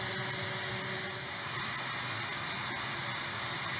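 Steady flightline background noise: an even hiss with a faint, thin high-pitched whine running through it.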